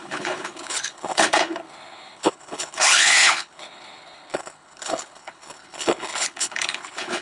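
Electric drill triggered for a short burst of under a second, its motor whine rising and falling in pitch. Before it come knocks and clatter as tools are handled on the workbench.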